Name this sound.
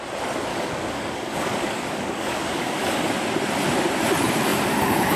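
floodwater splash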